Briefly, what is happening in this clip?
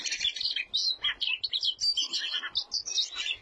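Oriental magpie-robin singing loudly.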